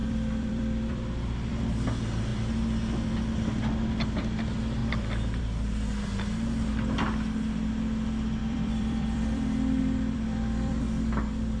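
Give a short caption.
Link-Belt 145 X3 hydraulic excavator's diesel engine running steadily under working load, its pitch shifting a little as it digs and loads soil into a dump truck, with occasional sharp knocks.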